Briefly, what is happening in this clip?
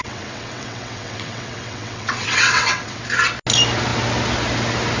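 A spatula scraping and pushing chicken masala over rice in a steel pot, in two short bouts, over a steady low hum.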